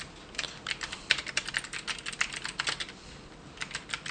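Computer keyboard typing: quick, irregular runs of faint key clicks, with a short pause a little after three seconds.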